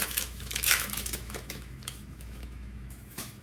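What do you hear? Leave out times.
Plastic foil wrapper of a hockey card pack crinkling as it is handled and opened.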